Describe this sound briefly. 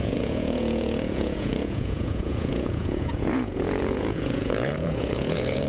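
Honda XR500's four-stroke single-cylinder engine, heard from the rider's helmet, pulling and revving up and down repeatedly as the bike is ridden hard around a dirt motocross track.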